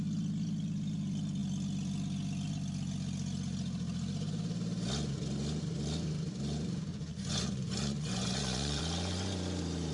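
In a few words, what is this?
truck engine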